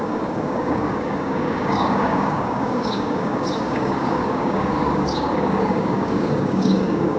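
Distant, steady jet rumble of a climbing Airbus A380 with its four Rolls-Royce Trent 900 engines at takeoff power, with small birds chirping close by in short high notes about once a second.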